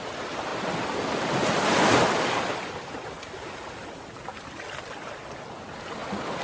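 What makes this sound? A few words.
water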